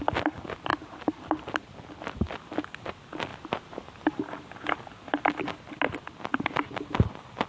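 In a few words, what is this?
plastic bottle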